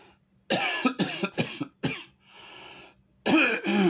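A man coughing, a quick run of about four coughs.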